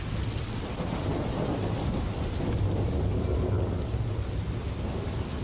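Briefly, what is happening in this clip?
Steady rain with a low rumble of thunder.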